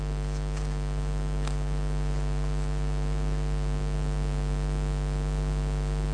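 Loud, steady electrical mains hum with an even ladder of overtones, unbroken throughout.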